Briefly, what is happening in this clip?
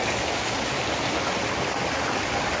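Flowing water rushing steadily and continuously.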